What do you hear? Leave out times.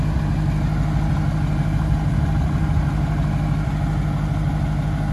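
Supercharged 6.2-litre Hemi V8 of a 2016 Dodge Challenger Hellcat idling steadily.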